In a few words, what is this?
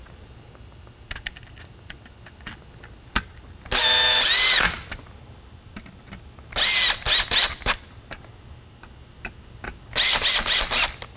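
power drill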